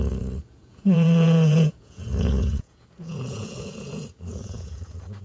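Border collie–Australian shepherd mix dog snoring in its sleep: a rasping breath, then one steady-pitched snore a second in, another rasping breath, and softer, quieter breathing in the second half.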